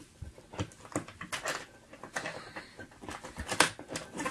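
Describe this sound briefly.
Plastic bubble wrap crinkling and rustling as it is pulled back from a hard case, with a run of sharp clicks and knocks from handling the case and its metal latch.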